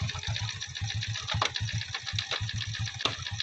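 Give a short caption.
Honda XRM 125's single-cylinder four-stroke engine idling with a fast, even pulse, with a few sharp knocks from its plastic body panels being handled.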